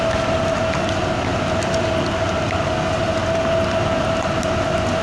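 A steady whining hum at one pitch over a constant hiss, with faint soft squelches and clicks from hands working a wet spice marinade into raw chicken and fish.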